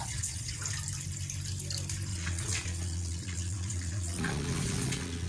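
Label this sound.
water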